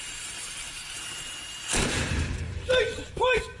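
A drill running faintly in a 100 lb propane cylinder, then a sudden loud bang about two seconds in, a prank meant to scare the man drilling. Two short startled yells follow, and another bang comes near the end.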